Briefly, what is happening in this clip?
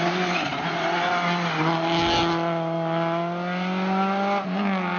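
Rally car engines revving hard through a bend, one car after another. The pitch rises and drops again and again as the drivers blip, shift and get back on the throttle, with tyre squeal in places.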